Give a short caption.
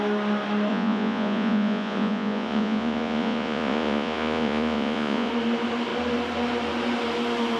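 Cummins diesel in a ProStock pulling truck running hard under load while pulling the sled.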